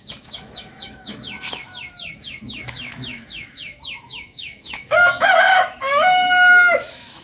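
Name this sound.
rooster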